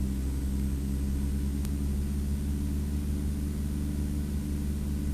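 Steady low drone of a vehicle engine running at an even speed, with road and wind noise over it and a faint thin high whine.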